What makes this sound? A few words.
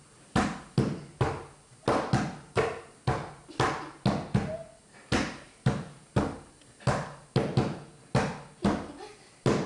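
hand slaps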